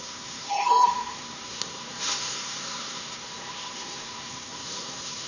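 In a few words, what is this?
yarn sewing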